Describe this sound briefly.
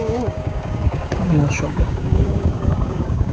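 Wind rumbling on the microphone, a low unsteady buffeting, with faint voices in the background.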